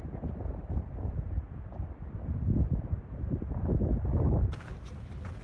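Wind buffeting the microphone: low rumbling gusts that swell about two and a half seconds in and again just before the end, then drop away suddenly.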